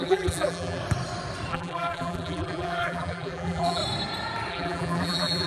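Basketball game on a hardwood gym floor: sneakers squeak in short chirps again and again, and a ball bounces a few times, with voices echoing in the hall.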